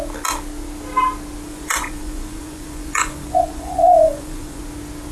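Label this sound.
computer mouse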